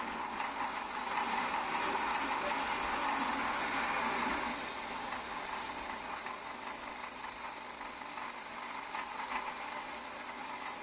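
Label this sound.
wood lathe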